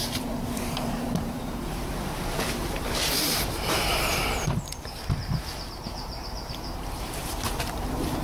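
Hands working under a car, pulling the ABS wheel-speed sensor cable out through the front wheel arch: a few sharp knocks and a rushing scrape about three seconds in, the loudest part. A rapid high chirping comes twice, near the start and again past the middle.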